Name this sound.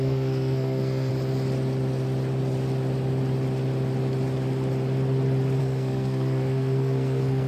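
boat motor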